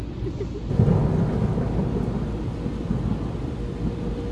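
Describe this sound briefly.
Deep rumbling noise with a faint steady hum in a car-wash tunnel, heard from inside a car.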